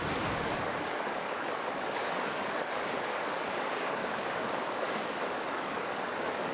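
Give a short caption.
Muddy flash-flood water rushing and churning in a steady loud rush.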